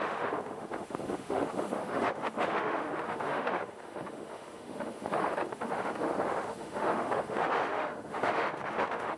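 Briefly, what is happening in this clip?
Wind buffeting the microphone in uneven gusts, over road noise from moving along a paved-stone street.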